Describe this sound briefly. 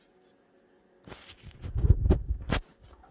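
Handling noise on the filming phone.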